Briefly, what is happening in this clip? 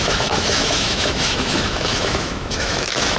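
Plastic wrapping on a model airplane wing rustling and crinkling as it is handled and pulled off by hand.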